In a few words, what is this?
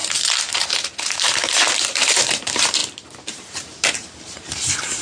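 foil wrapper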